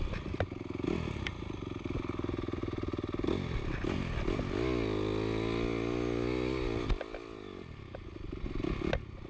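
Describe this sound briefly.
Off-road motorcycle engine running and revving up and down, with frequent knocks and rattles, as in riding over rough ground.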